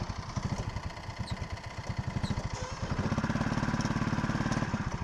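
Go-kart's small single-cylinder petrol engine running, its firing beat picking up and getting louder about halfway through as the kart pulls away.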